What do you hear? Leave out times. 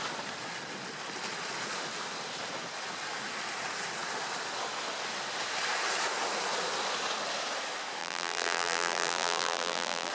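Small choppy waves slapping and splashing near the camera.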